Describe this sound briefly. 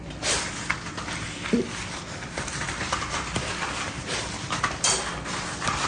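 Puppy scampering about, its paws pattering with scattered light clicks and rustling.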